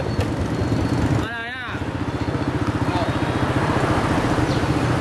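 Small motorbike engine running steadily close by, with a rapid, even low pulse. A short wavering tone breaks in about a second in.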